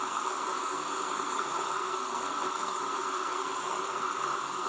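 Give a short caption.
Waldner BioTech Single electric grain mill running steadily as it grinds millet into flour.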